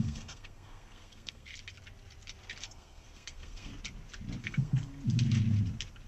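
Male pigeon cooing in courtship, two low coos, one at the start and one about four and a half seconds in. Light scratchy clicks of feet and feathers on the gravel come in between.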